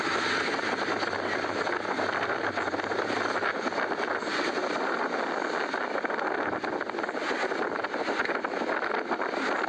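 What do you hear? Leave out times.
Steady rush of wind and road noise while riding a motorcycle, with wind buffeting the phone's microphone and the bike's running noise underneath.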